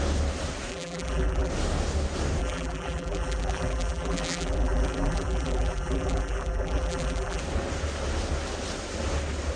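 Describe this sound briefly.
Wind buffeting the microphone on a fishing boat under way, with water rushing along the hull and a steady engine hum underneath.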